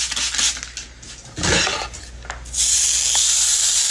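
Steady hiss and sizzle of steam as a wet-to-straight flat iron is pulled through wet hair, starting after a short low thump about halfway through.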